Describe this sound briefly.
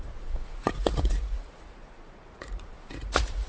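Rocks being lifted and set down around a cold campfire pit full of ash: a handful of sharp knocks of stone on stone.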